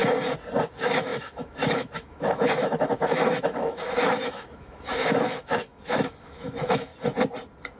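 Rough rubbing or rasping strokes repeating irregularly about once or twice a second, with a few sharp ticks between them.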